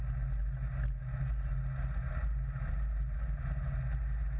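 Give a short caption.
Sand rail (dune buggy) engine running steadily, a loud low drone that holds constant without revving.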